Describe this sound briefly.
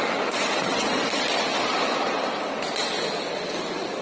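Badminton rally.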